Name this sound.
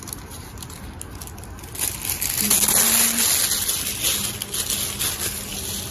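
plastic bag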